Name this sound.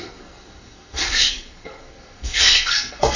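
dog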